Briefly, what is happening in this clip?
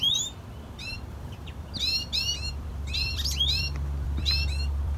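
Goldfinches calling: short, high chirping notes repeated in quick clusters throughout.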